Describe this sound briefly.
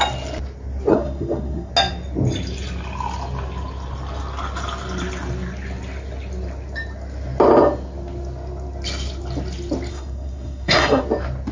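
Water being poured from a jug into an aluminium pressure cooker of browned chicken masala, with several sharp clinks of the jug and steel ladle against the pot.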